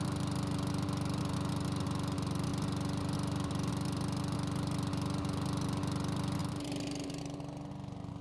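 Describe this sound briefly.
Briggs & Stratton 300E-series single-cylinder four-stroke lawn mower engine running steadily at governed speed on gasoline.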